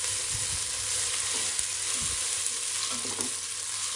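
Onion-tomato masala sizzling steadily in hot oil in a non-stick pot, with a wooden spatula scraping through it. The freshly added chilli powder, garam masala and turmeric are being fried until their raw smell cooks off.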